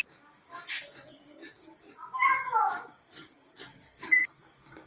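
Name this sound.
scissors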